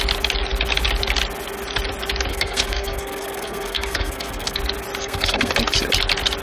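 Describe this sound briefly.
Typing on a computer keyboard: short runs of keystrokes with brief pauses between them, over a steady low hum.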